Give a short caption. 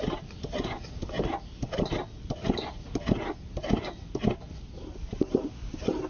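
Ripe palmyra palm fruit being scraped by hand against a rough wooden board over a steel bowl to work the pulp off the fibrous seeds.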